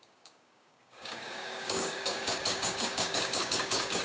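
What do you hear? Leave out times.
Power drill boring into a Defiant deadbolt.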